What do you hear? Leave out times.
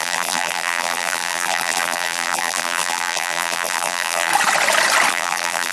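Shallow creek water running and trickling over a rock in an even, unbroken babble.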